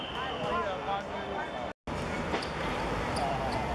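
Players' voices calling out indistinctly on a football pitch, with a long steady high whistle that ends about a second in. After an abrupt cut about halfway through come short sharp thuds of the ball being kicked.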